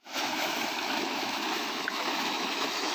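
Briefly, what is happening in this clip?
Tubewell water gushing from its outlet pipe into a pool: a steady rushing and splashing.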